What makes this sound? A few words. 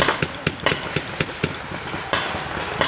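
paintball marker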